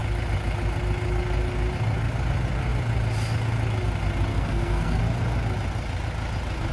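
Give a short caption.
Heavy machine's diesel engine running steadily.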